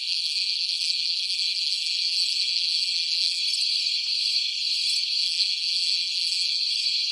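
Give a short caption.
Insects trilling in a steady, high-pitched, unbroken drone, with a fainter higher chirp repeating at a regular pace above it.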